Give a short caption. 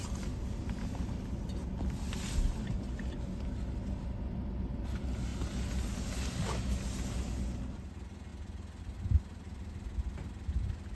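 Steady low rumble of a car's engine, heard from inside the cabin.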